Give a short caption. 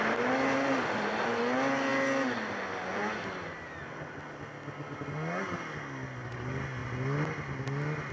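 Snowmobile engine running and revving, its pitch rising and falling again and again as the throttle is opened and eased off.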